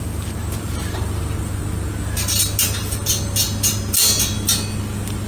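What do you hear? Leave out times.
Steel door frame clanking and clinking against the car body's sheet metal as it is fitted into the door opening: a handful of sharp metal knocks.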